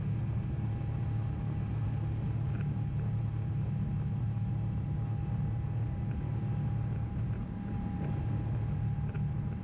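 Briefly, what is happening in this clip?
Airbus A350-900 cabin noise during the climb after takeoff: the steady low drone of its Rolls-Royce Trent XWB turbofans and the airflow.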